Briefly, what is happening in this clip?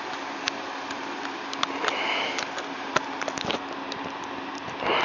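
Handling noise from a camera being moved about while its charging cable is plugged in: scattered small clicks and knocks over a faint steady hum.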